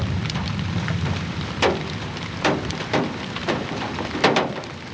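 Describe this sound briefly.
Wind-driven rain hissing steadily on the camcorder microphone, broken by many sharp crackles and pops.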